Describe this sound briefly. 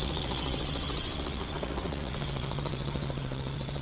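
Helicopter cabin noise in flight: the engine and rotor drone steadily with a strong low hum and a constant high whine.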